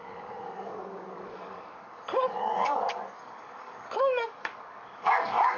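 A dog barking about four times, starting about two seconds in, with the last barks coming in quick succession.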